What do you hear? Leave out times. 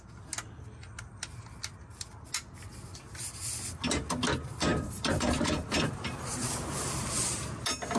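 Irregular metallic clicks and knocks of socket tools working the tow-hitch bolts under a car.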